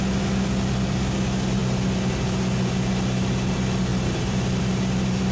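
Cessna 172SP's four-cylinder Lycoming IO-360 engine and propeller droning steadily in flight, heard inside the cabin over a steady hiss of air.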